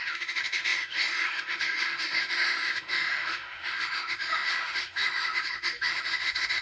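A flock of guineafowl calling: harsh, rapid, rattling chatter that keeps going, with only brief dips.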